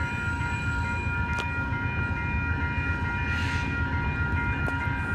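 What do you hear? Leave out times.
Railroad crossing bell ringing steadily as a VIA Rail P42 diesel locomotive approaches.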